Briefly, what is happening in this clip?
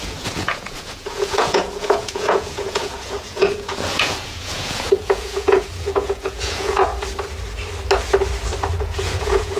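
Hand work on wiring: gloved hands slide green-and-yellow sleeving over an earth conductor and work the cable into place at the earth terminal. Scattered clicks, taps and rubbing.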